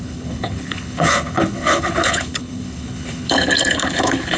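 Soda poured from a glass bottle into small cups, with a couple of light glass clinks and knocks about one and a half seconds in and the liquid splashing into the cups about three and a half seconds in.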